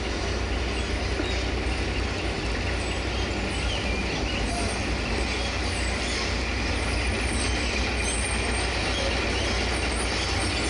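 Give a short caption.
A dump truck's diesel engine running at a distance as the loaded truck drives along.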